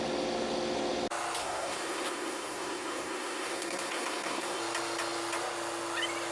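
A loader's engine running steadily. About a second in, the sound changes abruptly to a steadier engine hum, with a run of sharp clicks and ticks around the middle.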